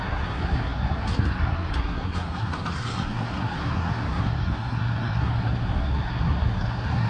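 Yamaha 150 outboard motor idling steadily, a constant low hum.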